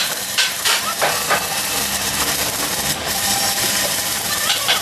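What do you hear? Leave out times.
Stick (shielded metal arc) welding: the electrode's arc sizzles steadily with clusters of sharper crackling pops as a replacement centre plate is welded into a steel truck rim.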